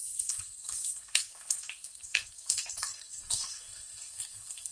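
Chopped onion sizzling in hot oil in a kadai as it is tipped in and spread out, with sharp clicks and scrapes from the spatula on the pan. After about three and a half seconds the clicks stop and the sizzle settles to a steady hiss.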